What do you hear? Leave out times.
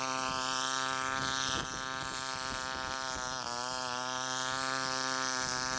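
Hybrid multirotor's onboard engine-generator running with a rough, steady rumble.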